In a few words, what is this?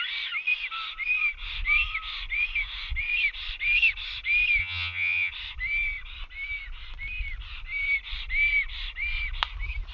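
black stork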